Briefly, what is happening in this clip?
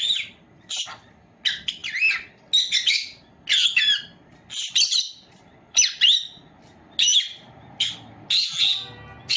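Caged pet parrot chirping and squawking: quick runs of short, high-pitched calls broken by brief pauses.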